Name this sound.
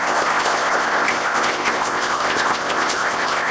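applause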